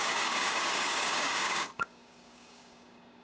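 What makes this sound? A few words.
gas torch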